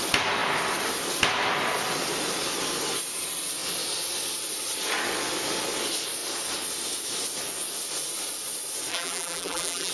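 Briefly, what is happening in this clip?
A 6-ton hydraulic die forging hammer strikes a red-hot crankshaft billet in its dies.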